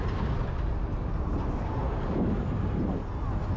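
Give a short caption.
Steady city street traffic noise with wind rumble, heard from a scooter riding in traffic.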